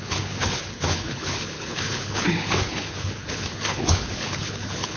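Gloved hands kneading and squeezing sticky meatball dough of minced beef and flour in a stainless steel bowl: irregular wet squishes and pats, over a low steady hum.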